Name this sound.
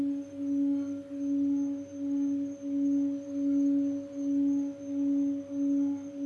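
singing bowl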